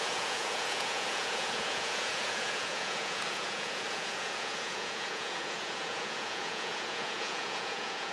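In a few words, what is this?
train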